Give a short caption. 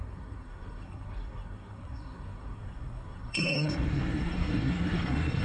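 FPV quadcopter drone arming.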